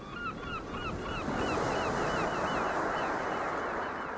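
A rapid series of honking bird calls, about four a second, over a rush of breaking waves that swells to its loudest about two seconds in and eases near the end.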